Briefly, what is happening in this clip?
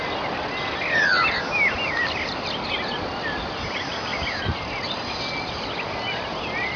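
Birds calling over a steady wetland background, many short chirps scattered throughout.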